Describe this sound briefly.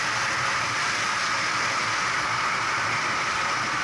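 Steady riding noise of a vehicle moving through traffic.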